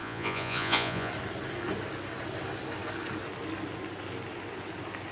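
Spiced masala bubbling and sizzling in a kadai as fried potatoes are added a few at a time, with two sharp clicks about half a second in.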